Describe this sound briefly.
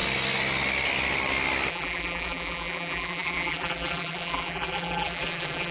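Diesel tractor engines labouring under full load in a tug-of-war, a steady, loud low drone.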